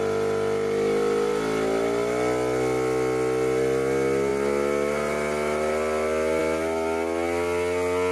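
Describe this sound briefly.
Rebuilt Kawasaki Tecate 4 long-rod 330 big-bore two-stroke single running on an engine dyno, breathing through an expansion pipe and silencer. It cuts in suddenly, rises and falls in revs a few times.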